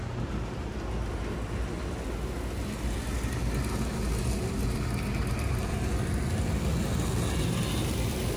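Steady indoor background noise: a low rumble under a hiss, growing a little louder and brighter about three seconds in.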